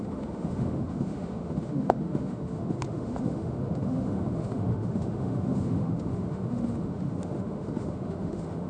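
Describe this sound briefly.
Footsteps of someone walking on pavement over a steady outdoor background noise.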